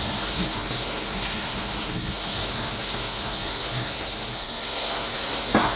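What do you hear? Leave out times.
WashTec SoftCare 2 Pro gantry car wash at work.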